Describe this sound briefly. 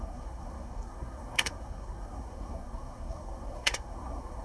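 Steady low rumbling background noise.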